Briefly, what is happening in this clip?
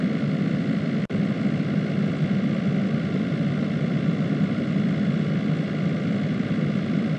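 Steady low drone of a car cabin in motion: engine and road noise heard from inside the car.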